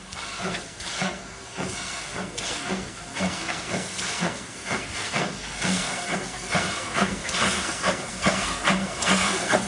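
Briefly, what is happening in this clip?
A1X 'Terrier' class 0-6-0 tank engine No. W8 'Freshwater' chuffing as it pulls away with its carriages: evenly spaced steam exhaust beats with hiss that quicken and grow louder as the train gathers speed.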